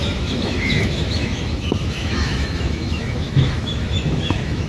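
Small birds chirping over steady open-air background noise, with a single sharp knock about two seconds in.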